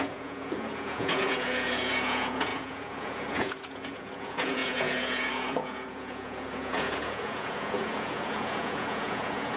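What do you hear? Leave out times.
Tractor engine running steadily to drive the splitter's PTO hydraulic pump, while oak rounds crack and split apart against the wedge several times, with splintering crackle and pieces knocking on the beam.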